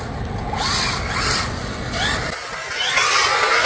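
Traxxas Ford Raptor-R RC truck's brushless electric motor whining in short rising glides over a low rumble. Near the end a hiss of its tyres on wet asphalt builds as the truck slides past close by.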